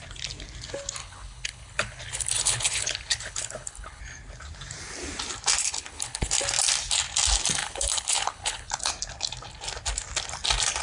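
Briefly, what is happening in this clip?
A pet chewing and crunching pieces of dry dog kibble in irregular bites.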